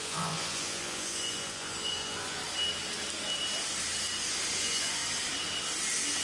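Steady hiss and hum of workshop machinery, with a faint high tone that sounds in short dashes now and then.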